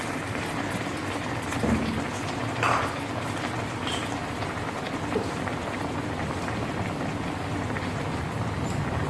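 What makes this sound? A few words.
simmering pan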